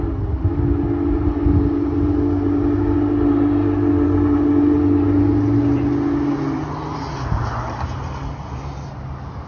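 Union Pacific Big Boy 4014's steam whistle blowing one long chord over the rumble of the passing train, cutting off about six and a half seconds in. A brief hiss follows, and the train's rumble fades.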